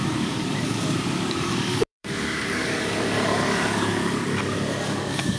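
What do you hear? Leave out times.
Steady low outdoor rumble of background noise.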